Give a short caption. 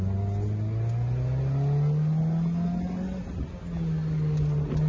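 Lotus Elise's mid-mounted four-cylinder engine heard from inside the car on an autocross run, revs climbing as it accelerates and dropping as it slows through the cones, again and again.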